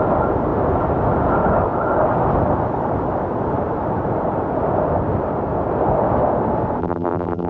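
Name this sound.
wind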